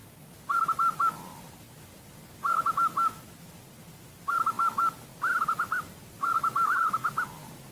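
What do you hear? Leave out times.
Female zebra dove (perkutut) calling.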